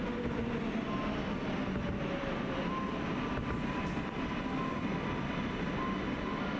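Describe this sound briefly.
R143 subway car running on the rails and slowing into a station. Steady wheel-on-rail rumble, with the propulsion whine falling in pitch as the train brakes.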